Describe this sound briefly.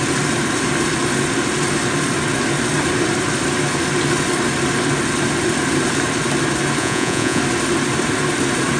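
Soup boiling hard in a stainless steel pot on a gas burner: a steady bubbling rumble mixed with the burner flame.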